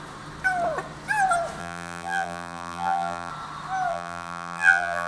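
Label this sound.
kitten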